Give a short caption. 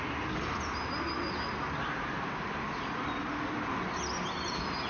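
Small birds chirping in short, high, repeated phrases over a steady low background rumble.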